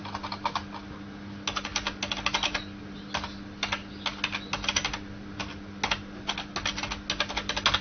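Computer keyboard being typed on in irregular runs of key clicks, over a faint steady low hum.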